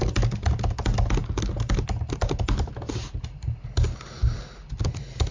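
Typing on a computer keyboard: rapid, irregular key clicks, with a short lull about three and a half seconds in.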